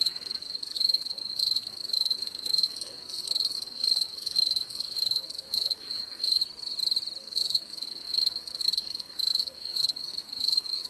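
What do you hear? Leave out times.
A cricket chirping steadily.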